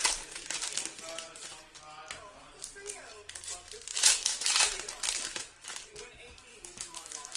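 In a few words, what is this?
packaging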